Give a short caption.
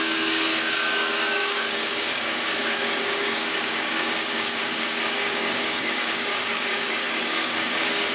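CNC milling machine cutting a metal part with an end mill under flood coolant: a steady hiss of coolant spray and cutting, with motor whine that comes and goes as the tool moves.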